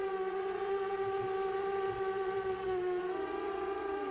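250-size FPV racing quadcopter's brushless motors and propellers whining, heard from the drone's onboard camera. The pitch holds steady, then dips and climbs again near the end as the throttle changes, with a thin steady high tone over it.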